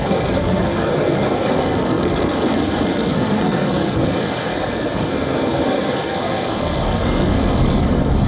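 Ballistic missile's rocket motor at launch: a loud, steady rushing noise, with a deeper rumble building over the last few seconds.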